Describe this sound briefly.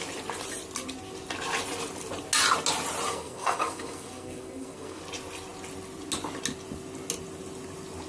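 Metal ladle stirring and scraping meat masala in an aluminium pressure cooker, with several sharp metal clinks against the pot.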